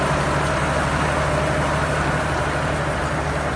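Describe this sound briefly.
Engine of a sargassum-harvesting boat running steadily, a loud continuous low hum with no change in speed.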